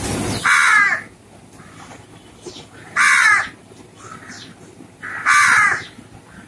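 A crow cawing three times, harsh calls about two and a half seconds apart.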